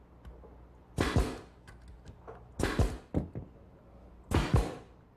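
Pneumatic brad nailer firing three times, about a second and a half apart, driving brads through cleats into redwood standards; each shot is a sharp double crack.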